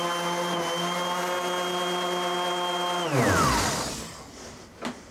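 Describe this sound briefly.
Old 125 mm random orbital sander running at steady speed while sanding pallet wood, with a constant motor whine.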